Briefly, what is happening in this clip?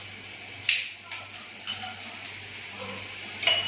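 Whole spices frying in hot butter in a pan.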